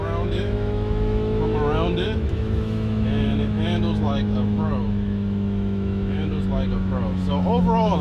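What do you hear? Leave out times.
Honda Civic Si's 2.0-litre K20 four-cylinder engine droning steadily while cruising, heard inside the cabin.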